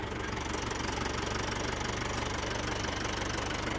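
SAME Corsaro 70 tractor's diesel engine running steadily at low revs.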